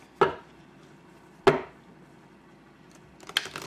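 Three sharp knocks, then, from about three and a half seconds in, the fast clicking flutter of a tarot deck being riffle-shuffled.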